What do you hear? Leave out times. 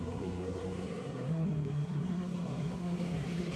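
Motor vehicle engine running with steady road noise, the engine note wavering up and down in pitch as it drives.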